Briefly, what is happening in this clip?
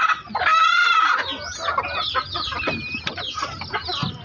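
Chickens calling in a wooden coop.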